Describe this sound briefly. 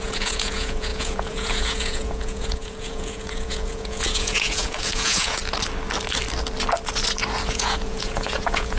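Close-miked chewing and wet mouth sounds of a person eating a soft cream-filled pastry, many small irregular clicks over a faint steady hum.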